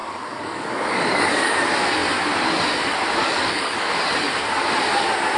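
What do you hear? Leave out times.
Electric train approaching and passing at speed.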